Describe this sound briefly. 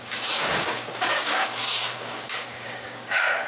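A person's short breathy puffs and rustling, with a couple of sharper knocks, over a faint steady hum.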